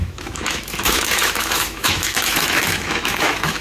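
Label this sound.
plastic bag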